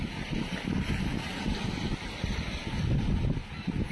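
Wind buffeting the microphone in uneven, low rumbling gusts, over the wash of the Padma river's water along the bank.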